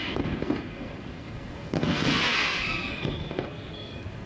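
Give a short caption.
Daytime fireworks display.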